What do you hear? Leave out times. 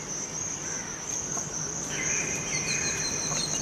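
Insects chirring in a steady, high, continuous trill, with a few short faint chirps over it.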